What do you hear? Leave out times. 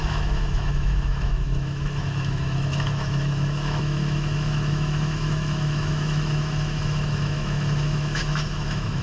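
Multi-seat ATV's engine running steadily under way, with the rush of riding over rough ground.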